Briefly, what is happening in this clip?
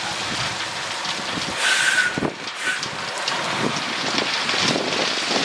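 Crushed stone pouring out of the raised steel body of a tipper semitrailer onto a pile: a steady, dense rattling hiss like heavy rain, with the truck running underneath.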